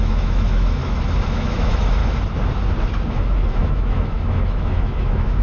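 Diesel engine of a TNSTC bus running steadily as the bus drives, heard from inside the front of the cabin: a loud, even low hum with road and body noise over it.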